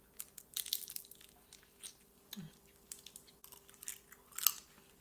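Biting into and chewing crisp fried chicken feet, with scattered faint crunches that come in clusters. A short low hum is heard about halfway through.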